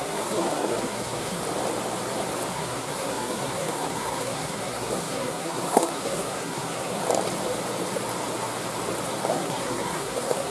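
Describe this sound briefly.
Aquarium water trickling and circulating steadily.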